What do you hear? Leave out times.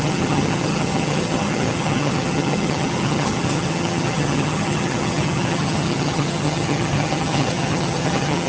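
Boeing 777-300ER cabin noise on final approach: a steady, deep rumble of the jet engines and rushing air over the fuselage.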